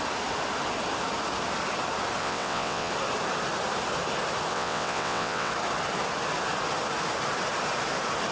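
Steady background hiss with no distinct sounds on it.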